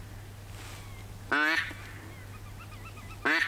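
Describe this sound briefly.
Hen-mallard quacks blown on a duck call, close and loud.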